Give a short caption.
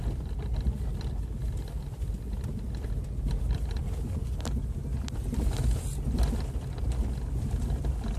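Jeep's engine and drivetrain running with a steady low rumble, heard from inside the cabin as it crawls over a rough, rocky track, with a few short knocks and rattles from the bumps.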